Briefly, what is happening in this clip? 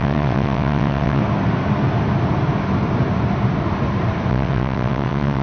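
Spray booth ventilation fans running: a steady rush of air with a low hum.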